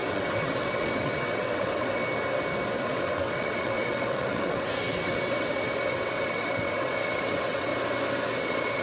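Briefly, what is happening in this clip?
Carpet extraction machine's vacuum running steadily, sucking through the wand as it is drawn over the carpet, with a steady high whine over the rush of air.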